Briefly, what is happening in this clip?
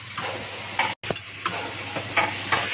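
Automated switch assembly machine running, with rapid, irregular clicking and clatter from its tooling and the parts it places, over a steady hum. Compressed air hisses throughout from its pneumatic actuators.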